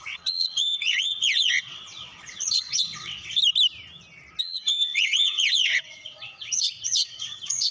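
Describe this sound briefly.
Oriental magpie-robin singing loudly.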